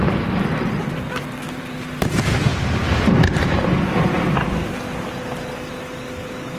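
Japanese aerial firework shells bursting. There is a loud rumbling boom at the start and a sharp bang about two seconds in, with rolling echo that dies away toward the end.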